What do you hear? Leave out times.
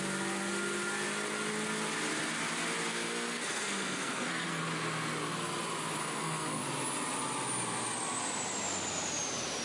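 Turbocharged Mazda FE3 2.0-litre four-cylinder running loudly on a chassis dyno. A high whine falls steadily in pitch as a run ends and winds down.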